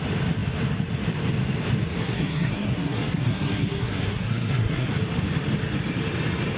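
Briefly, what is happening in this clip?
A rake of passenger carriages rolling steadily past close by: steel wheels rumbling on the rails, with a constant run of clicks from the wheels.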